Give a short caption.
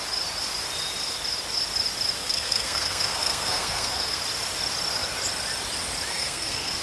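Insects trilling in a steady, pulsing, high-pitched chorus.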